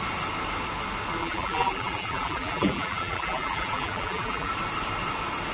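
A LESU Aoue-LT5 1/14 RC hydraulic skid-steer loader running, a steady high-pitched whine over a hiss as its loader arm and bucket are worked. A short falling tone comes about two and a half seconds in.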